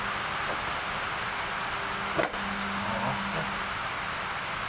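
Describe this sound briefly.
Steady hiss of rain on a corrugated metal roof.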